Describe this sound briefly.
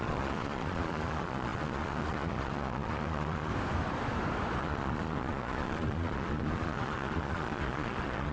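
Wind buffeting the microphone: a steady, loud rumble with a constant hiss over it.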